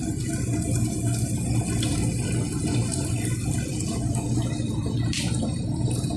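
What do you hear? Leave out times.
Mutton curry simmering uncovered in a pan, a steady bubbling hiss with a low hum under it.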